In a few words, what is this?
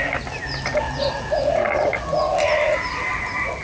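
dove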